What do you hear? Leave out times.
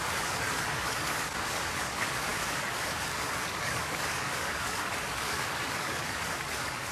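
Concert audience applauding, a steady, even clapping that does not let up.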